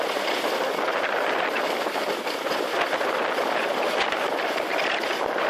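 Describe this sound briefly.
Skis sliding and scraping over hard-packed, groomed snow, a steady rough hiss full of small rattling clicks.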